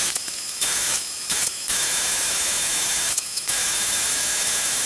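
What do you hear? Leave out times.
Angle grinder cutting a steel bar held in a metal lathe's chuck: a steady, high, hissing grind with a thin motor whine.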